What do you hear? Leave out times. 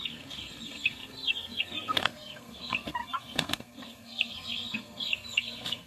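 A turkey and a rooster fighting: wings flapping and bodies striking in a few sharp bursts, over constant quick, high chirping of small birds.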